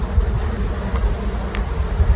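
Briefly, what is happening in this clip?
Honeybees buzzing steadily over an open hive.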